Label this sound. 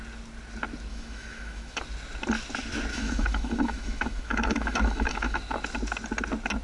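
airsoft gun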